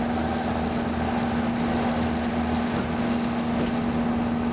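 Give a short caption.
Narrow-gauge diesel switcher locomotive's engine running loud and steady while it slowly shoves a loaded flatcar.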